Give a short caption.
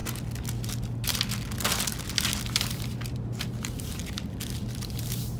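Clear plastic book-jacket film and its paper liner crinkling and rustling as hands smooth, press and fold them flat on a table, in a run of short crackles.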